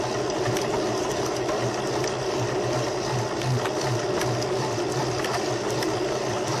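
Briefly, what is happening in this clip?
Steady whirring rumble of a bicycle riding along a paved street, picked up through the bike-mounted camera, with traffic behind.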